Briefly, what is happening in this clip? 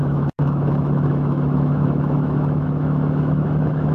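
Motorcycle engine running at a steady cruise, with wind rushing over the microphone.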